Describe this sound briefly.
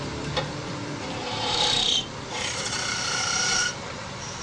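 Pen nib scratching and squeaking across a bare turned linden-wood doll blank as outlines are drawn, in several short strokes with pauses between them.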